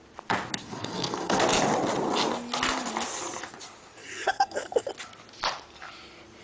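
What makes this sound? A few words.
skateboard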